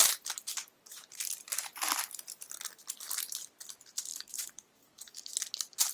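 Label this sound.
foil wrapper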